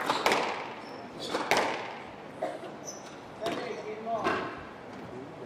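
Squash rally: the ball cracking off rackets and the court walls in sharp knocks roughly a second apart, with brief squeaks of court shoes on the wooden floor.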